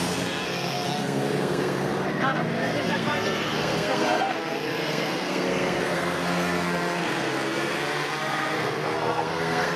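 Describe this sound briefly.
A pack of small racing motorcycles revving up and down through the corners, several engines overlapping, their pitch rising and falling as they brake and accelerate.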